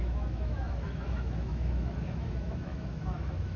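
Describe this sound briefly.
Open-air eating-area ambience.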